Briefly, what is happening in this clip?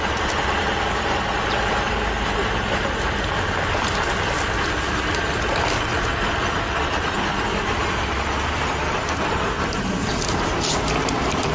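A steady low rumble with scattered clicks and rattles.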